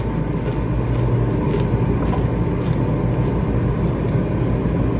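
Steady low rumbling hum, with a few faint, short crunches of a seed cracker being chewed.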